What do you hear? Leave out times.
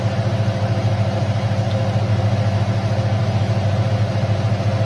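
Steady hum of a kitchen range hood fan over the stove.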